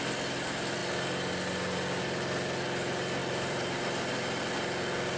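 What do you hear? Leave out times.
Lawn mower's small gasoline engine running steadily just after starting.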